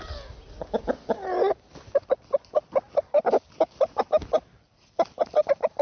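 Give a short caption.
Domestic chickens clucking and calling.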